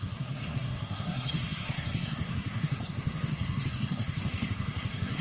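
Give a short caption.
Outdoor ambience.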